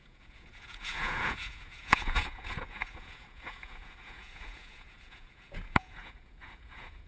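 Rubbing and knocking of a camera hung from a dog's collar as the dog moves about, its housing brushing against fabric and a bag. A rustling swell comes about a second in, a few sharp knocks follow between two and three seconds, and one more sharp knock comes about six seconds in.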